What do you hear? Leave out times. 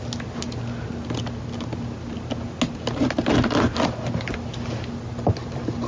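A cardboard parcel being opened by hand: irregular clicks, scrapes and short rustles of cardboard and packing material, with metal charm bracelets jingling on the working wrist.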